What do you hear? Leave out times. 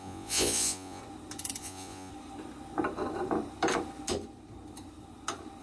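Small ratchet wrench clicking in short bursts as it tightens the nuts that clamp a plastic bushing to a 3D printer's bed carriage. Light metal clinks come between the bursts, over a faint steady hum.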